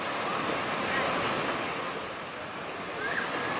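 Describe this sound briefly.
Sea surf: small waves breaking and washing up the beach in a steady rush that swells and eases.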